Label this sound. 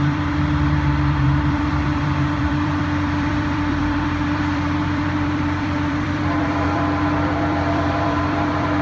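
train horn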